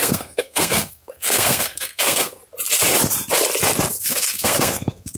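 Footsteps crunching through snow on a trail at a steady walking pace, about three steps every two seconds.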